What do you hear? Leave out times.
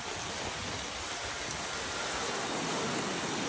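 Wind buffeting the microphone over a steady rush of water.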